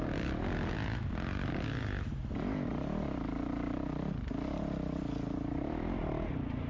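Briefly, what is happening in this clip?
Racing dirt bike engine ridden hard off-road, its pitch rising and falling constantly as the throttle is worked, with occasional knocks.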